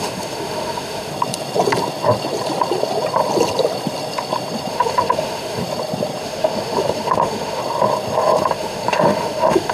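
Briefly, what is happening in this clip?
Underwater ambience picked up through a camera's waterproof housing.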